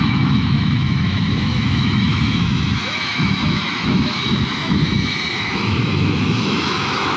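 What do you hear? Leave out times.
Jet engines on a jet-powered semi truck running, loud and continuous, with a steady high turbine whine over a deep rumble.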